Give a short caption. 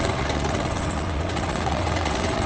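Construction-site street noise: a heavy engine running steadily for most of the stretch.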